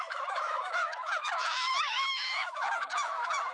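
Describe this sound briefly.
A large flock of domestic turkeys gobbling together, a dense, continuous din of many birds at once.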